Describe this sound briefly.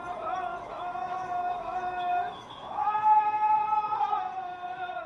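A high-pitched voice singing long held notes in two phrases. Each phrase starts high and slides down in pitch.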